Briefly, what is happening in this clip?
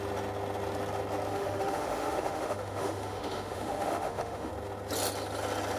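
Bench drill press running with a steady motor hum while its bit is fed into a flat steel bar.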